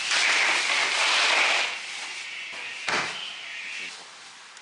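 Ice tipped from a plastic bag into a plastic cooler box: a rattling rush lasting about a second and a half. About three seconds in comes a single thump as the cooler's plastic lid is shut.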